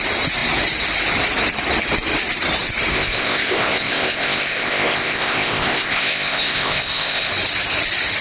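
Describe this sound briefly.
Automatic glass-bottle piston filling and capping line running: a steady mechanical clatter with glass bottles clinking on the conveyor, over a steady high whine.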